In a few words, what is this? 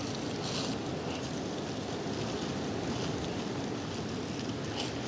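aluminium foil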